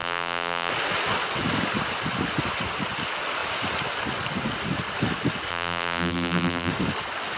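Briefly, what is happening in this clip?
Swollen, flooded creek rushing fast past its bank in a steady wash of water noise. Low gusts of wind buffet the microphone now and then.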